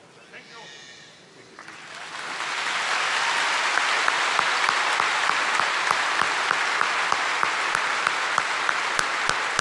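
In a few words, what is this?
applause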